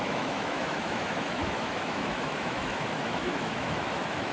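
River water rushing steadily, cutting off abruptly near the end.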